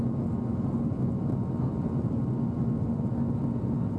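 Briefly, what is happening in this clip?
Cabin noise over the wing of a Boeing 737-800 taxiing onto the runway: its CFM56-7B engines run with a steady low hum.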